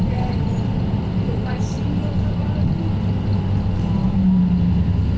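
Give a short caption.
Inside a moving Mercedes-Benz Citaro C2 K city bus.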